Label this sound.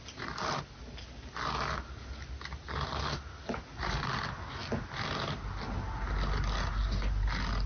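iron on fabric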